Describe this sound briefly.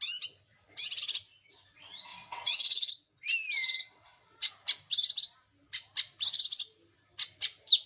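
Kinoi leafbird singing.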